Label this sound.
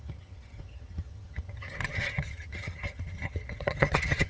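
handling noise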